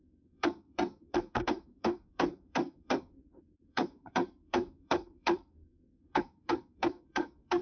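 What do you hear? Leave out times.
Hammer striking an Allen (hex) key socket, metal on metal, to drive it into a bolt on a car's front brakes that will not turn.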